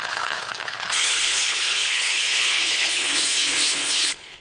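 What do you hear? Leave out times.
Angle grinder cutting and grinding metal tubing.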